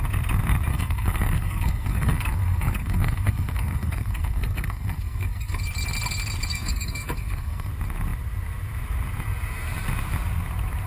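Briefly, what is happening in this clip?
Engine and road noise inside a moving van's cabin.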